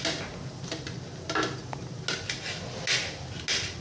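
Kitchen knife cutting a red onion: sharp, irregular cutting clicks, about seven strokes.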